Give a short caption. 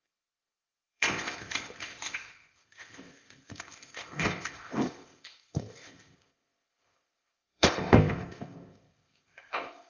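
A short-handled axe splitting firewood on a chopping block.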